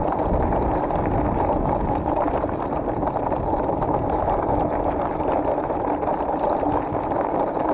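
Electric mountain bike coasting downhill on a rocky dirt track without pedalling: a steady, muffled rumble of the tyres on gravel, with the bike rattling over stones and wind on the microphone.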